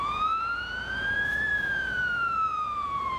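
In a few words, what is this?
siren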